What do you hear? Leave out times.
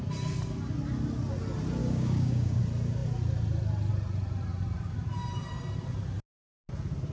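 A steady low motor rumble runs throughout. A few short, high-pitched calls cut through it at intervals.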